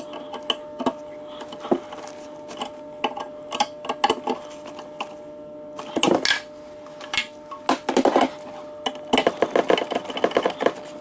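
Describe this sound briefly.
T20 Torx driver tightening screws into the frame's standoffs: scattered metal clicks and several bursts of rapid clicking, over a faint steady hum.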